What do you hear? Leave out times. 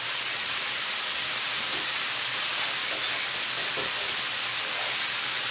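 Sliced champignon mushrooms and onion sizzling steadily in vegetable oil in a frying pan.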